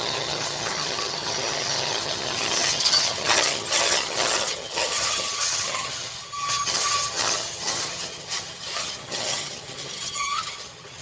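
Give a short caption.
Tram wheels on street track: repeated clacking as the wheels cross rail joints and switches.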